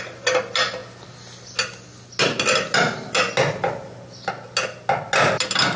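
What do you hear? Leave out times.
Open-end wrench on a boiler's new low water cutoff probe as it is tightened into its fitting: irregular metallic clicks and clinks in several short flurries as the wrench is turned and reset on the fitting.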